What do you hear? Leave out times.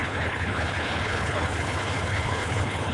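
Komatsu D375A crawler bulldozer's big six-cylinder diesel engine running hard under load, with steel tracks clattering, as the blade pushes coal.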